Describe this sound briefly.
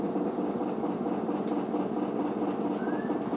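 Front-loading washing machine running.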